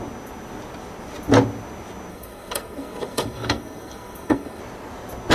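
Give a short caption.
Scattered clicks and knocks of a desktop PC case being closed up: the glass side panel being set back onto the NZXT case and pressed into place.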